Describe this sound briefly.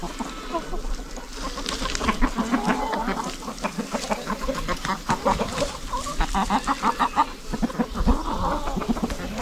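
A flock of chickens clucking and calling, many short calls overlapping from several birds at once.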